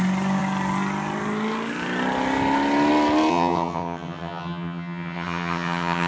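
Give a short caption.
Maserati GranTurismo V8 accelerating hard away.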